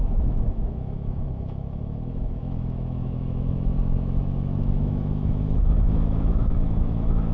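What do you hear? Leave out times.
Yamaha Tracer 9 GT's three-cylinder engine running as the motorcycle rides along, heard from the bike itself.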